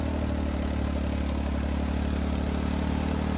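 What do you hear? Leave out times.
Swaraj 744 FE tractor's diesel engine running steadily under load as it pulls a trailer heaped with wet earth through mud.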